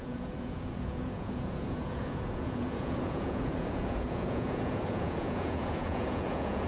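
Yellow Berlin U-Bahn train pulling out of the station alongside the platform, its wheels on the rails making a steady rumble that grows louder as it gathers speed.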